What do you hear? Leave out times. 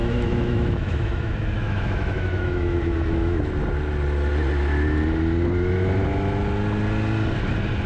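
Kawasaki ZX-10R's inline-four engine through an Austin Racing aftermarket exhaust, on the move: the engine note climbs and drops several times as the bike accelerates and backs off.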